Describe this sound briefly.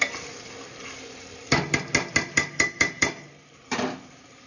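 Metal spoon stirring and scraping onions frying in oil inside an aluminium pressure cooker, with sizzling underneath.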